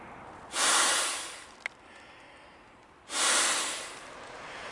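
A man inflating a sleeping pad by mouth: two loud, rushing breaths about two and a half seconds apart, with a short click between them.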